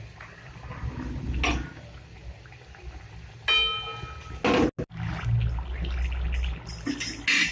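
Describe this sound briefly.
Samosas deep-frying in hot oil in an aluminium kadai, a faint steady sizzle, with a metal slotted spoon knocking and scraping against the pan in a handful of sharp clinks as the samosas are turned and lifted.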